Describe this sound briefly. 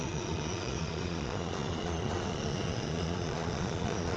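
New York City subway train running through the station: a steady rumble and rattle with a low hum and a thin high whine.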